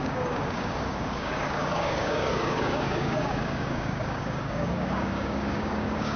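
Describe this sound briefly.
Steady city street ambience.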